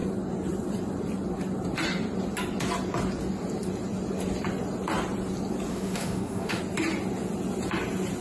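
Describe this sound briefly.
Plastic spatula stirring and turning shrimp in a nonstick frying pan: irregular clicks, taps and short scrapes against the pan, a few with a brief ring, over a steady low hum.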